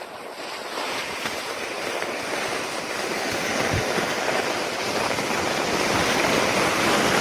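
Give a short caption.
Cross-country skis hissing over groomed corduroy snow at speed, mixed with wind on the microphone.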